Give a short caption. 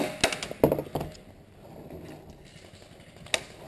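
Irregular knocks, clicks and rustling from a person moving on foot over grass and dead leaves and settling into cover, with gear knocking.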